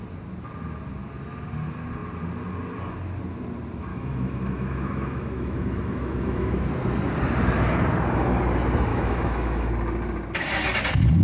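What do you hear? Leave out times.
2005 Ford Mustang GT's 4.6-litre V8 running through a Magnaflow cat-back exhaust with race mufflers.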